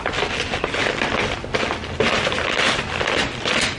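Plastic food packets and bags crinkling and rustling as they are handled and lifted out of a packed box, in irregular strokes.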